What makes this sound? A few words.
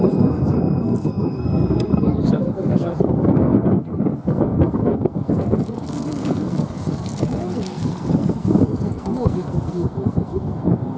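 breathalyzer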